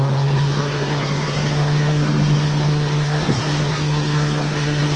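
Boat engine droning steadily at one speed, over a steady rush of wind and water noise.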